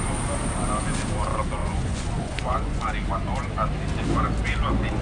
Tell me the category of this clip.
Speech > Conversation / Crowd